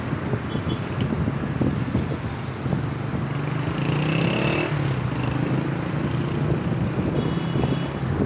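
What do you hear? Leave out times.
Road traffic noise heard from a moving vehicle in slow city traffic: a steady engine hum over road and wind noise.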